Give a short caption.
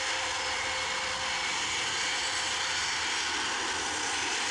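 Airbus A400M Atlas's four turboprop engines running on the ground as it taxis, a loud steady drone with a high whine.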